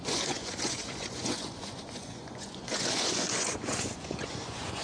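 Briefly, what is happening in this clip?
Rustling and small clicks of hands rummaging through a tackle bag for fresh ragworm bait.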